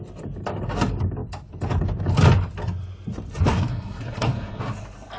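A heavy door being unlocked and opened: a run of clanks, knocks and scrapes, loudest about halfway through.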